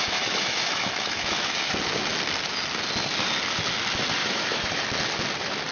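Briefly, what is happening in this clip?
Chinese New Year firecrackers and fireworks going off all over the city at once, a continuous dense crackle of countless small bangs, with a few thin whistles falling in pitch.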